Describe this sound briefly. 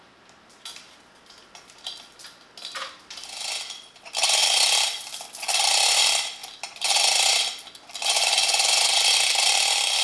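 Manual chain hoist lowering a heavy milling-machine vertical head: the hand chain is hauled through the hoist block in three short pulls.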